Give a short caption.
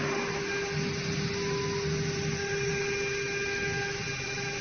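CNC router spindle running with a steady high whine as the bit engraves a PVC sheet.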